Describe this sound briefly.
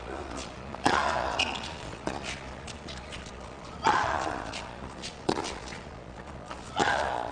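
Tennis rally.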